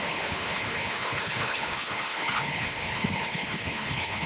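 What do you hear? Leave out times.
1650-watt portable electric pressure washer running steadily: a constant motor whine over the hiss of its water jet.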